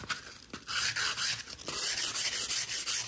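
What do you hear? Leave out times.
Sandpaper rubbed back and forth by hand along the steel blade of an old P.S. & W. Co. drawknife, scrubbing at its rust and pitting with quick, steady scratchy strokes.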